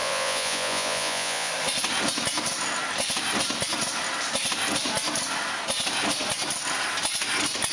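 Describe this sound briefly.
Automatic coffee stick packing machine with a volumetric cup filler running: a steady mechanical clatter and hiss with rapid clicking throughout.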